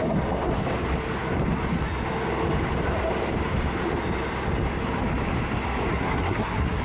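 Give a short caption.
Steady rumble and rattle of a passenger train carriage running on the rails, heard from inside the carriage.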